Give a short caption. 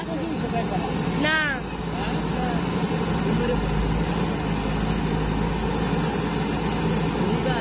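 JCB 3DX backhoe loader's diesel engine running steadily under load as it works in the mud.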